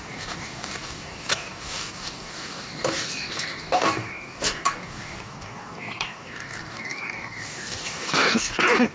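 Aluminium kettle clinking a few times as it is picked up and handled, then water poured from its spout straight into the mouth and gulped, loud near the end.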